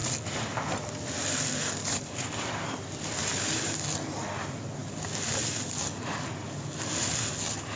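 Hands scooping and crumbling dry, gritty dirt with small lumps. The clumps crunch as they break apart, and loose soil pours back onto the pile, in repeated waves of crunching and trickling.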